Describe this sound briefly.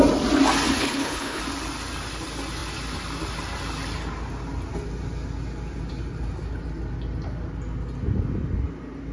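Kohler Highline Pressure Lite pressure-assisted toilet flushing.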